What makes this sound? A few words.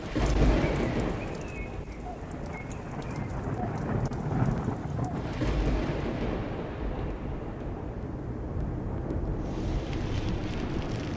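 rumble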